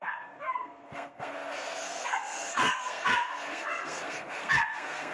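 A corgi puppy barking over and over in short, high-pitched yaps at a hair dryer. The dryer runs with a steady blowing hum from about one and a half seconds in.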